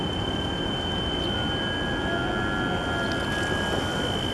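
Steady outdoor harbourside background noise with a thin, steady high-pitched tone throughout. Two fainter, lower steady tones join it in the middle.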